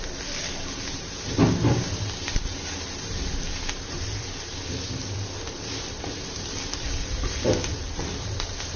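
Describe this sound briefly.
Chopped onions sautéing in hot oil in a nonstick pan: a steady sizzle, with a silicone spatula stirring and scraping through them and a couple of brief louder knocks.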